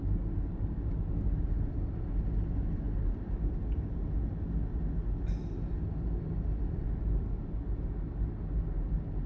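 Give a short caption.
Vehicle driving on a snowy, icy road, heard from inside the cabin: a steady low rumble of engine and tyre noise.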